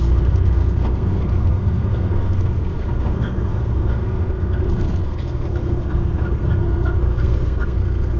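Volvo truck's diesel engine running steadily while driving, with tyre and road noise, heard from inside the cab.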